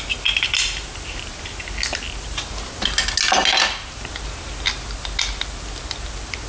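Hard plastic LEGO DUPLO bricks clicking and clacking as they are handled and pressed together, with a short burst of clatter about three and a half seconds in.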